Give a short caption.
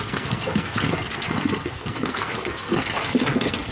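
Fish being emptied from a woven bamboo fish trap into the bottom of a boat: a continuous jumble of irregular taps and slaps as the fish drop and flap, with the trap's slats rattling and seawater splashing and dripping.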